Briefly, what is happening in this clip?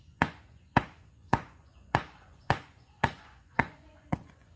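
Small hammer striking a brick held in the hand, chipping at it.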